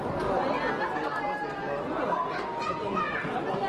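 Many people talking at once: a steady, loud babble of overlapping voices with no single speaker standing out.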